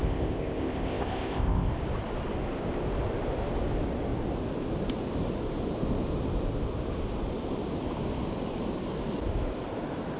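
Ocean surf washing and breaking steadily, with wind buffeting the microphone in a low rumble.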